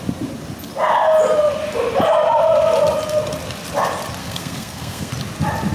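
Monkey whimpering cries: a series of high, whining calls about a second long each, beginning about half a second in, with a shorter one later and another starting near the end.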